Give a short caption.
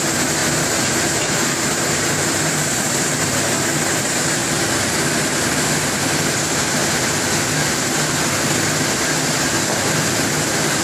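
Steady machinery noise of a glassworks: the glass furnace's burners and blowers running without a break, a constant hiss over a low steady hum.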